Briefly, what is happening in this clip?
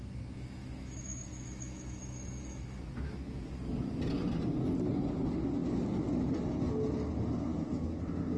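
Vintage Type K tram pulling away and running along the rails.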